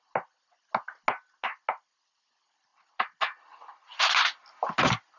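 Short, irregularly spaced taps and knocks echoing in a rock cave, with a brief scuffing noise about four seconds in.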